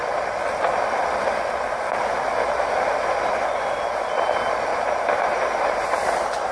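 Receiver hiss from a homebrew 40-meter direct-conversion QRP transceiver's speaker as it is tuned across the band. A steady band noise is broken by a few sharp static clicks, the loudest about one and a half seconds in, and some lighter crackles later.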